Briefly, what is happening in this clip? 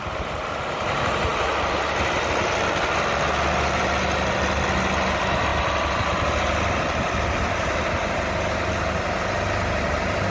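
John Deere 4440 tractor's six-cylinder turbocharged diesel engine running steadily as the tractor drives around.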